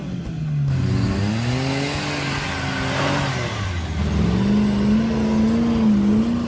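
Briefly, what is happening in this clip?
Off-road 4x4 engines working hard on steep dirt climbs, in short cuts.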